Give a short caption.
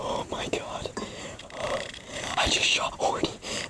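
A man whispering excitedly and breathing hard right at the microphone, the words too low to make out.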